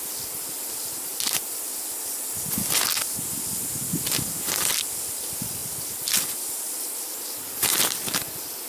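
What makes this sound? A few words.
paper cards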